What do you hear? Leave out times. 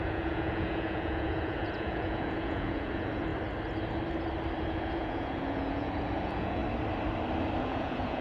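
Boeing 747-400F freighter taxiing, its four jet engines running at low power: a steady whine over a continuous rushing drone.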